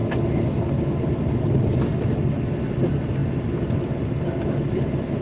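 Cabin noise of a Boeing 737-800 rolling out on the runway after touchdown: steady jet-engine noise and runway rumble, with a few light rattles.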